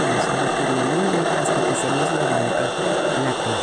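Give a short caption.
Black & Decker Power Pro electric hand mixer running steadily, its twin beaters whipping egg whites in a bowl to stiffen them.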